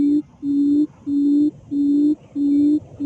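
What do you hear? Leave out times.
Recorded quail call played through a speaker as a lure.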